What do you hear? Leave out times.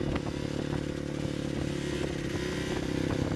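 Sport quad (ATV) engine running at a steady speed while the quad rides along in a wheelie.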